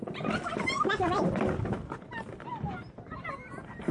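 A corrugated-plastic nucleus hive box being folded and handled, with light clicks and rustles. A high, wavering vocal cry rises about a second in, and smaller wavering calls follow later.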